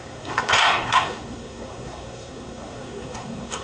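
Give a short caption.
Hard plastic toy tractor knocking and clattering as it is bumped against the floor.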